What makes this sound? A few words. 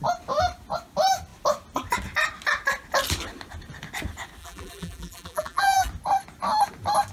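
squeaky toy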